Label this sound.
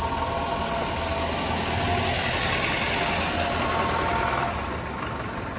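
garbage truck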